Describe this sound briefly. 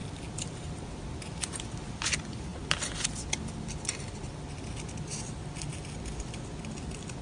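Small craft scissors snipping paper in scattered single cuts, separated by quiet stretches, as a small word bubble is cut out of card stock.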